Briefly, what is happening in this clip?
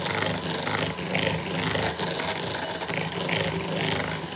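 Electric hand mixer beating mascarpone into an egg yolk mixture in a glass bowl.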